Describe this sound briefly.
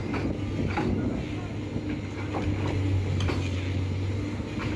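Komatsu hydraulic excavator's diesel engine running steadily with a low hum, with scattered sharp knocks over it.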